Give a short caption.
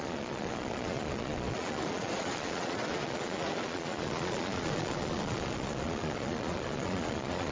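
Heavy surf breaking and washing up a rocky, stony shore.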